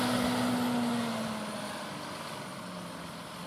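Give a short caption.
John Deere tractor's diesel engine running as the tractor moves across a ploughed field, its pitch rising and falling several times as the revs change.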